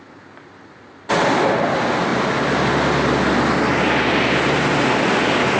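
Industrial humidifier running as a steady rushing noise that jumps abruptly to a much louder, even roar about half a second in, with a low hum beneath.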